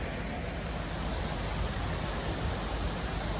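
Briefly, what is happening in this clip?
Steady outdoor rushing noise with a low, fluttering rumble underneath and no distinct events.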